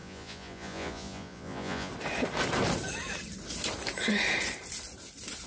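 Dry, dead yam vines and leaves rustling and crackling faintly as a bamboo cane tangled in them is worked loose and pulled out of a container of dry soil, with a few short scrapes near the middle.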